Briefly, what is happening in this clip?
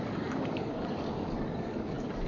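Calm seawater lapping against a stone seawall: a steady wash with small trickles and splashes scattered through it. Low gusts of wind buffet the microphone now and then.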